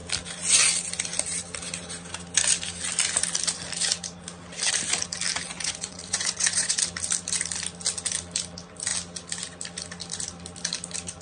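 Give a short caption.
Foil wrapper of a Pokémon card booster pack crinkling and crackling irregularly as it is torn open by hand, a wrapper that is hard to open.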